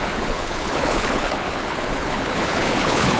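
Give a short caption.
Ocean surf.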